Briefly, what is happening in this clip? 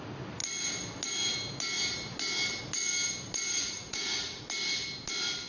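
Hammer peening a steel rivet that joins the overlapped ends of a barrel hoop, on a steel block.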